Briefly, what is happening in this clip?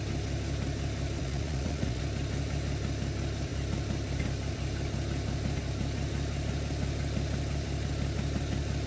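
Engine idling steadily with an even low drone, unchanged throughout.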